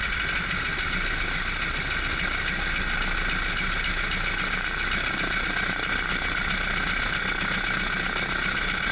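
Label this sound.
aircraft engine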